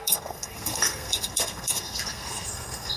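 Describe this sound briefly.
Metal spaghetti server clinking against a stainless steel pot as pasta is lifted out and served.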